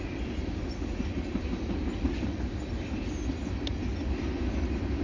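Freight train of tank cars rolling past, a steady rumble of steel wheels on rail.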